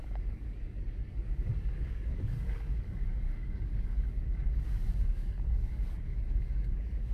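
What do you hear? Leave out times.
A car driving at a steady pace: a continuous low rumble of engine and tyres, with a few faint knocks.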